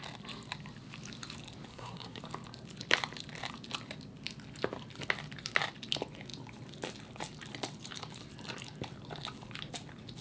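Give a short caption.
A corgi gnawing on a raw lamb femur bone: irregular sharp cracks and crunches of teeth grinding and scraping on bone, with chewing in between.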